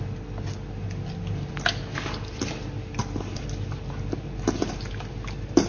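Raw chicken pieces being pressed and rubbed by hand into a thick tomato-paste marinade in a stainless steel bowl: faint wet squelching with scattered soft clicks.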